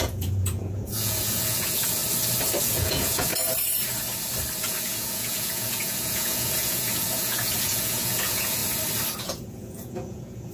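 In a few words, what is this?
water tap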